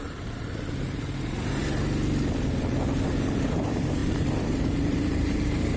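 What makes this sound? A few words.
motorcycle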